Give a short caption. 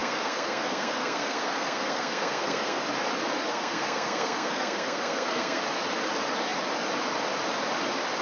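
Kirowa Woda, a shallow Tatra mountain stream, running over stones and small rapids: a constant, even rush of water with no breaks.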